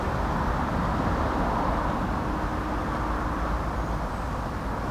remscheid, kräwinklerbrücke: parkplatz - the city, the country & me: parking
rider on a horse, cars passing by, barking dogs
the city, the country & me: november 10, 2013